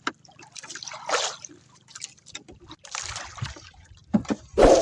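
Seawater sloshing and trickling against the hull of a small outrigger boat in a few short splashes, with light clicks and knocks; a louder splash near the end.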